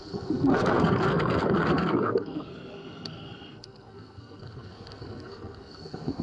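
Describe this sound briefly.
Scuba diver breathing through a regulator, heard underwater.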